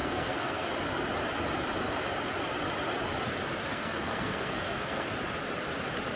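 Fast alpine river rushing steadily over rocks and small cascades.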